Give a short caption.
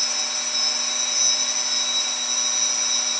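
Mil-Tec FCLP-10-10 low-profile indexable face mill spinning in a CNC machining center and taking a light finish cut across aluminum plate: a steady high-pitched whine over a hiss.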